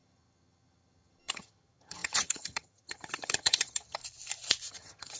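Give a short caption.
Small printed plastic Mini Brands wrapper being torn open and crinkled by hand.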